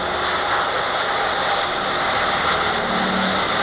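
Jet airliner engines at takeoff thrust during the takeoff roll: a steady rushing noise that holds its level throughout.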